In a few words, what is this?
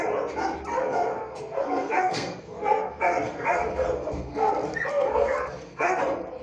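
dogs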